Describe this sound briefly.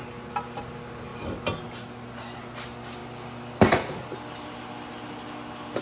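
Cast-iron brake rotor being taken off the hub and handled: a few light metallic clinks.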